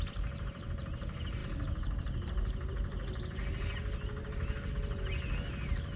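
Steady chorus of insects and frogs calling, a dense rapid trilling, with a few short chirps and a low rumble underneath.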